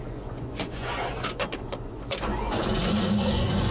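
Diesel engine of a Dewulf potato harvester running steadily, with a few short clanks, growing louder about three seconds in.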